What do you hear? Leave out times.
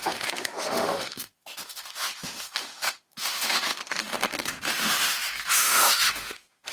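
A photo printer is pulled from its box: plastic wrap crinkling and rustling, and white foam packing blocks rubbing and scraping, in irregular bursts with a few knocks.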